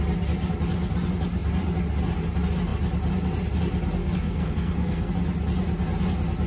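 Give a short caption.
A 427 Clevor V8 (Ford Windsor block with Cleveland heads), fuel-injected, running steadily and loud just after its first fire-up in four years.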